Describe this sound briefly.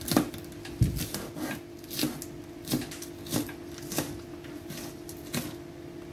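Kitchen knife chopping green bell pepper on a plastic cutting board.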